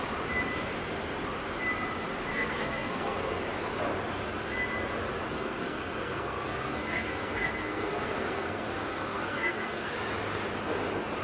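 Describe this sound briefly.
Several Tamiya Challenge GT radio-controlled electric touring cars racing together. Their motors make a continuous whine whose pitch keeps rising and falling as the cars accelerate and brake through the corners.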